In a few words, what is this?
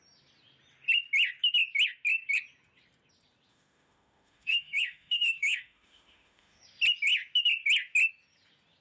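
songbird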